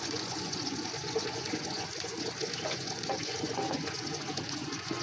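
Sliced onions sizzling in hot oil on a flat iron tawa, a steady hiss, with a metal spatula turning them now and then.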